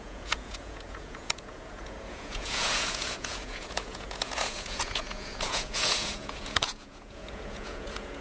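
Rustling and handling noise with scattered sharp clicks, loudest from about two and a half seconds in and stopping abruptly after a last click near seven seconds.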